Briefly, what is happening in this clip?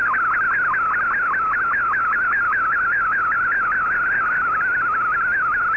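Shortwave Radiogram's MFSK picture transmission received on an Icom IC-R8600: a continuous, rapidly warbling tone as a colour image is sent line by line.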